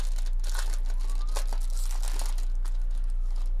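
Hands tearing open and crinkling the foil wrapper of a baseball card pack: an irregular run of crackling rustles, over a steady low electrical hum.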